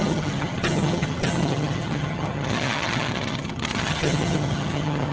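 Aerial fireworks shells bursting overhead. A loud bang opens, with more sharp bangs about a second and one and a half seconds in, a hissing stretch around three seconds in, and a close pair of bangs about four seconds in, each bang trailing a low rolling echo.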